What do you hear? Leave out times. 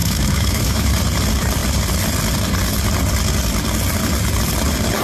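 Top Fuel dragster's supercharged nitromethane V8 engine running very loudly, its revs stepping up and down at times between stretches of steady engine noise.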